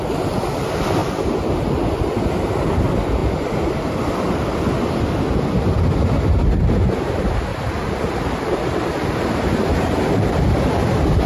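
Ocean surf breaking and washing up the beach in a continuous rushing hiss, swelling loudest about six and a half seconds in. Wind buffets the microphone with low rumbles.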